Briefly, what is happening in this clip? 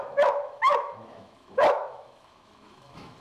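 Dogs barking during play.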